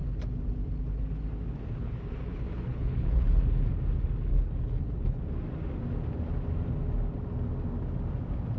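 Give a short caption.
Car engine and tyre noise heard from inside the cabin while driving on snowy, slushy roads: a steady low rumble with the engine note drifting up and down.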